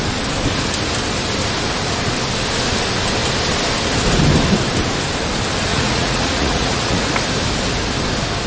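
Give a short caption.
Heavy rain falling steadily, a dense even hiss.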